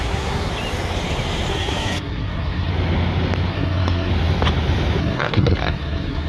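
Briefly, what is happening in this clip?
Cars driving slowly through floodwater on a road, their tyres pushing up sprays of water with a steady rushing splash over engine hum and wind on the microphone.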